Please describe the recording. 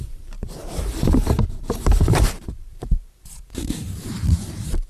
Sound effects > Objects / House appliances
Dare2025-10 Friction - 200EGP pound note
Subject : A recording made for Friction series of dare, Dare2025-10 "Cardboard / Paper". Rubbing a 200 Egyptian pound note. Hardware : Zoom H5 XY. Flimsy recording setup on pillow or something. Weather : Processing : Trimmed in Audacity probably some slicing. Normalised.